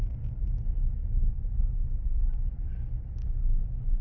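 Road and engine noise of a car heard from inside the cabin while driving on a rough dirt road: a steady low rumble.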